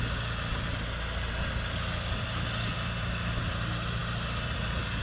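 Engine running steadily aboard a motor fishing boat, a low, even drone.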